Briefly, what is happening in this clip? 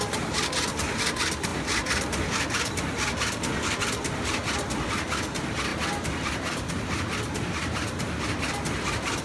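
Van de Wiele CRM 72 jacquard carpet weaving loom running at speed: a loud, steady, rapid mechanical clatter that repeats evenly without a break.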